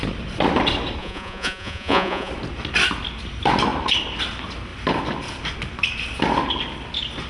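Tennis rally on a hard court: rackets strike the ball and the ball bounces, one sharp pop about every second and a half. Brief high shoe squeaks on the court surface come between the pops.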